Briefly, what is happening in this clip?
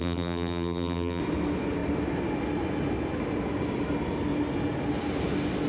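A running escalator: a steady mechanical rumble of the step chain and drive, with a constant low hum and a few faint high squeaks.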